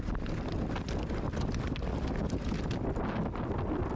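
Mountain bike rolling fast over a rough stone and gravel track, its tyres and frame rattling with a constant patter of small knocks, under heavy wind buffeting on the action-camera microphone.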